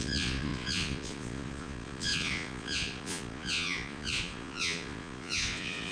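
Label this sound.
otter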